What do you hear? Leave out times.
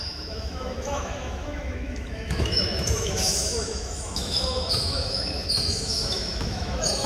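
Basketball game on a hardwood gym court: the ball bouncing, many short high sneaker squeaks, and players' voices calling out, echoing in the large hall.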